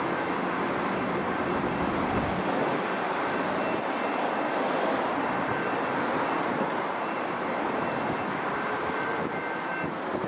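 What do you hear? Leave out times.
Electric suburban train pulling away.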